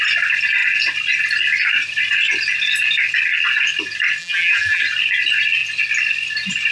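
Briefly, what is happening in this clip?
Minced pork and shrimp patties shallow-frying in oil in a pan: a steady sizzle with many small crackles and pops.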